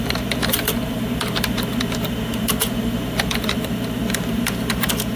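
Keys of a PC keyboard being typed, a string of irregular clicks as a DOS command is entered, over a steady low hum.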